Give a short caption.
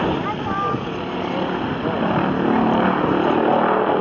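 MD 500 light helicopter's turboshaft engine and rotors running hard through an aerobatic display, with the pitch sliding down and back up as it passes and turns.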